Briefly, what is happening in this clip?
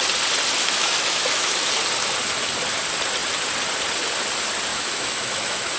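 Food sizzling steadily in a hot pan.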